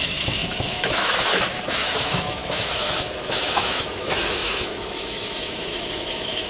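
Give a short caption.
Automatic tapping machine running, its spindle cutting threads into hex nuts fed on an indexing table, with a steady mechanical clatter.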